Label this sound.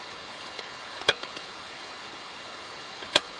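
knife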